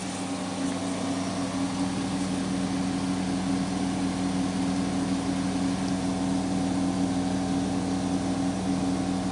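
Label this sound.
welding machine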